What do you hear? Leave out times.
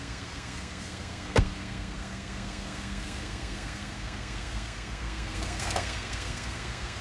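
A bicycle being taken off a rack on a taxi's open trunk.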